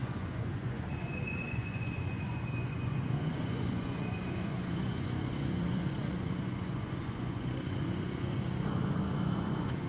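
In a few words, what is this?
background rumble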